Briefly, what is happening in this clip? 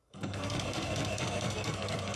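Opened-up household sewing machine with its reverse button engaged, so the feed dog runs backwards.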